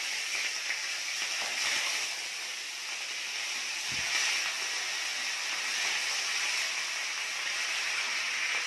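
Curry leaves and whole spices sizzling and spitting steadily in hot oil in a kadai as they are stirred with a wooden spatula, with one soft low knock a little past three and a half seconds in.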